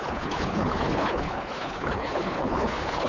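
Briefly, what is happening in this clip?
Fast river water rushing and splashing around an inflatable kayak, with occasional short splashes, and wind on the microphone.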